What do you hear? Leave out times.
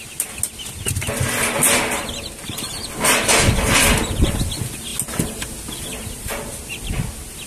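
Young Rhode Island Red chickens clucking and moving about.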